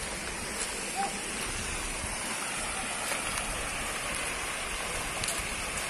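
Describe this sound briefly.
Steady hiss of running water, with a few faint clicks.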